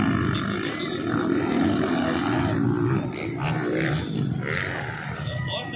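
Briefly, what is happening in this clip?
Motocross dirt bike engines revving on the track.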